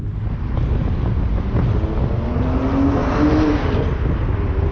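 Mitsubishi GTO's twin-turbo V6 driving the car down the road, a steady low engine rumble with road noise; about two seconds in the engine note rises slightly and swells as the car pulls, then eases off near four seconds.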